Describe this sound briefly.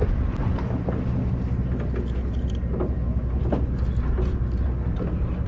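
Steady low hum of the sportfishing boat's engine running, with other people's voices heard now and then over it.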